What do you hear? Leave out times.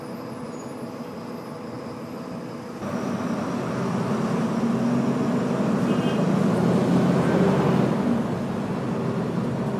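City bus ride: the bus engine running and repeatedly revving up and easing off as it moves through traffic.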